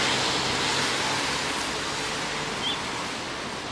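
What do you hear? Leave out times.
Steady hiss of rain on a city street with a low traffic hum.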